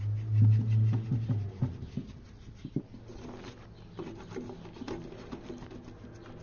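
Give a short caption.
Hand-scrubbing the inside of an air fryer's cooking chamber and around its metal heating coil with a soapy sponge: rubbing and scratching.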